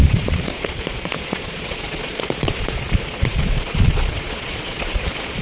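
Rain falling: a steady hiss with irregular sharp taps of drops striking a surface, and a few soft low thuds.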